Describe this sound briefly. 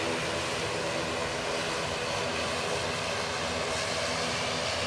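ATR twin-turboprop airliner's engines and propellers running as it rolls out along the runway after landing: a steady, loud drone with several steady tones over a broad rush of noise.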